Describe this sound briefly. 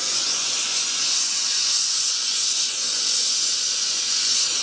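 Gas brazing torch burning with a steady hiss as its flame heats a copper model-locomotive boiler to silver-soldering temperature.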